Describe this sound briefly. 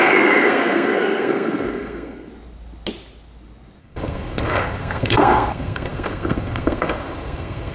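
Corded handheld vacuum cleaner switched on, its motor whining up to speed.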